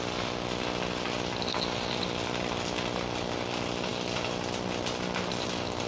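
Maida dosa frying in oil on a hot iron tawa, a steady sizzle, over a constant motor-like hum. A single small click about one and a half seconds in.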